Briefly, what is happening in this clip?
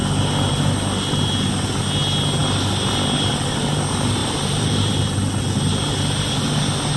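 MBB Bo 105 helicopter running on the ground with its rotors turning: the steady whine of its twin Allison 250-C20B turboshaft engines over the beat of the main and tail rotors.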